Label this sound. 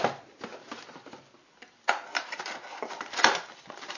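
plastic wrapper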